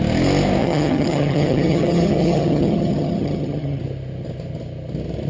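ATV engine revving as the quad pulls away on a dirt trail, its pitch rising early on, then fading with distance over the next few seconds, leaving a lower engine sound.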